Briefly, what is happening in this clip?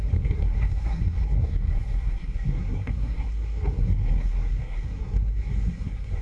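Single outboard motor running steadily on a center-console boat trolling with lines out, with water rushing through the wake. A dense, steady low rumble dominates throughout.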